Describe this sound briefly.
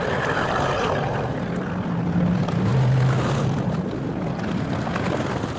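Personal watercraft (jet ski) passing close by.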